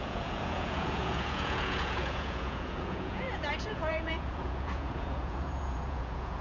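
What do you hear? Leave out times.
Traffic on a multi-lane city road: a steady low rumble.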